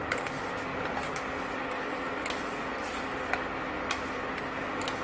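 Pot of ginger water with jaggery heating on a gas stove: a steady hiss with a few light, sharp clicks scattered through it.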